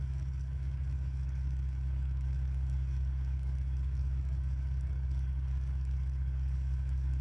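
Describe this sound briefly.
Light aircraft's piston engine and propeller droning steadily, heard inside the cockpit.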